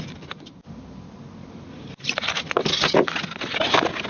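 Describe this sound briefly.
Cardboard product box being handled and opened: irregular rustling, scraping and light knocks as the lid slides off and the inner tray is handled, in two bouts with a short lull between.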